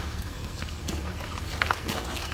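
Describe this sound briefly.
Water being poured and splashed from buckets and a hand dipper while watering a garden.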